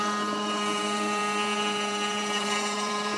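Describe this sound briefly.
Brushless spindle of a 3018 CNC router running steadily with a whining hum while its bit mills wood.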